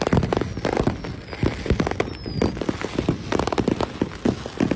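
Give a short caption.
Many fireworks going off at once.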